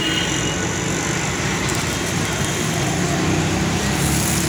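Steady street noise with a low traffic rumble, over an egg omelette frying on a flat iron griddle. Near the end a steel spatula is slid under the omelette and the hiss gets brighter.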